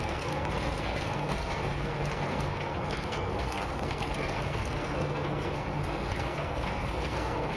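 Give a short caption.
La Coudre–Chaumont funicular car running down its track: a steady rumble and rattle of the car rolling on the rails, with a low hum that swells and fades several times.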